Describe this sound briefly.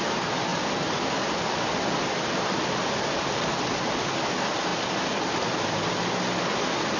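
Steady hiss of rain falling.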